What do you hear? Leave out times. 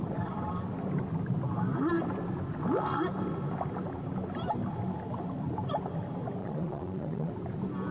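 Whale calls.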